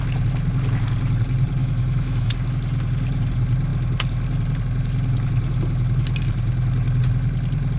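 Boat motor running steadily at low trolling speed, an even drone with a few light clicks over it.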